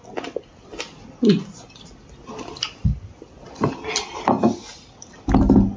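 Crunchy chewing and biting of raw cucumber, with scattered small clicks and crackles. Near the end comes a heavier thump as a small steel bowl is set down on a wooden table.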